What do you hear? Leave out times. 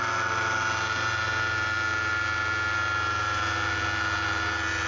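Paramotor engine and propeller running steadily in flight, heard from the pilot's harness.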